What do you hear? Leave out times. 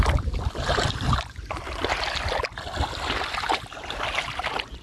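Strong wind buffeting the microphone, with a heavy rumble that swells and drops in gusts.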